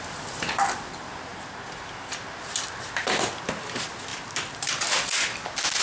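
Scattered sharp metallic clinks and knocks of hand tools being handled, with a quick cluster of them near the end.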